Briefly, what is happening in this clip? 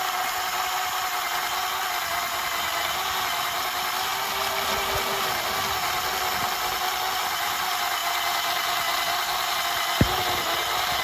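Small electric motors of a Lego snow-blower train whining steadily as it ploughs and throws powder snow. Three motors are running: the blower motor at the front and two train motors.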